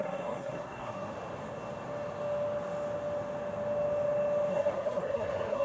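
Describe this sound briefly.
The turbofan engines of an American Eagle Embraer E175 regional jet as it taxis: a steady whine over a broad rush, swelling and easing slightly as it passes.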